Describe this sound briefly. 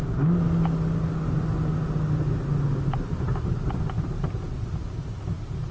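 Viper GTS's 8.4-litre V10 with aftermarket headers, heard from inside the cabin running at low revs as the car rolls slowly.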